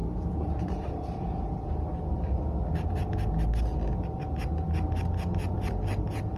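Graphite pencil scratching on drawing paper as a portrait is sketched, with faint scattered strokes at first. From about two and a half seconds in there is a quick run of short back-and-forth shading strokes, about four or five a second.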